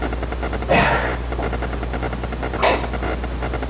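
A man breathing out hard in short bursts, one with each rep of a seated cable ab crunch on a Bowflex Classic, about two seconds apart, over a steady low hum.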